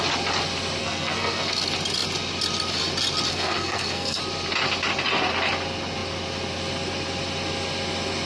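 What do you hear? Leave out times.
A JCB 370 crawler excavator's diesel engine running steadily while the machine works, with scraping and clicking of the bucket and tracks in earth.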